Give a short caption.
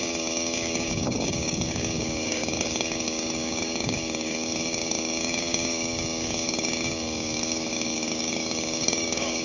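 Combustion-engine hybrid quadcopter running with a loud, steady engine-and-propeller drone.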